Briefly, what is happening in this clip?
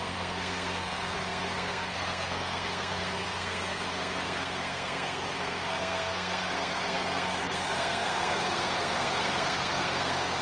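Laser 230 aerobatic monoplane's piston engine and propeller droning steadily in flight.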